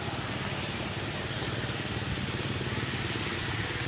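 Steady low rumble of outdoor background noise, with a few faint, short, rising high chirps at irregular gaps.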